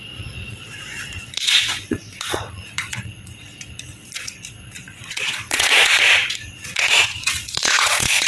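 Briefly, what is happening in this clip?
Yellow adhesive tape being pulled off its roll in a series of irregular strips and wound around foam-insulated copper refrigerator pipes.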